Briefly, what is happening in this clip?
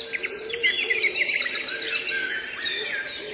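Several birds singing at once.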